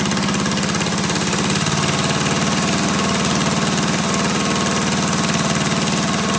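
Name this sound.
go-kart engine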